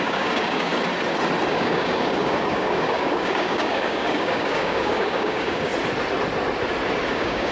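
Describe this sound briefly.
Cars of a mixed-freight (manifest) train rolling past: a steady rumble and rattle of steel wheels with clickety-clack over the rail joints.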